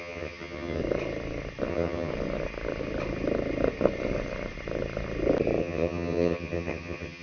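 Domestic cat purring close up as it dozes nuzzled against a person, the purr swelling and fading with each breath about every two seconds.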